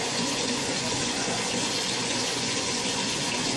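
Sink tap running steadily into the basin.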